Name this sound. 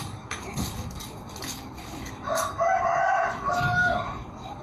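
rooster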